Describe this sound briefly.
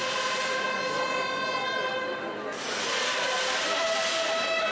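Procession brass bugles holding two long notes.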